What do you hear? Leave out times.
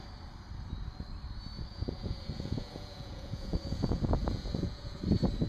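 A hovering quadrotor's motors and propellers make a steady tone that wavers slightly in pitch as it holds altitude.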